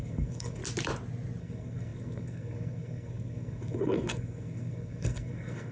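A few light taps and clicks of a clear acrylic stamp block and a small ink pad being handled while inking a rubber truck stamp and pressing it onto cardstock: one at the start, two close together about half a second in, and a louder one about three and a half seconds in, over a faint low hum.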